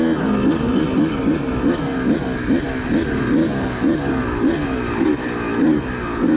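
Dirt bike engine running, heard from on the bike, its revs rising and falling about twice a second over a noisy rush.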